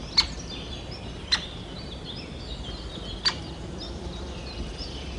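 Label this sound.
woodpecker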